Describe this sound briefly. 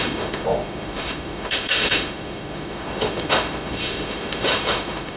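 Argus monitor lizard feeding in a bathtub: scattered clicks and scrapes of its claws on the tub and its jaws working a hamster.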